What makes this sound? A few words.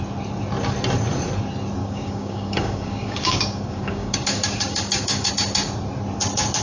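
spoon and skimmer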